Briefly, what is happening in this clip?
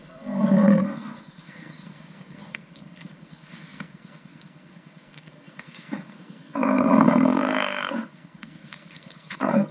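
Cape buffalo bellowing in distress, about five loud, drawn-out calls with pauses between them, the cries of a buffalo pinned down by lions.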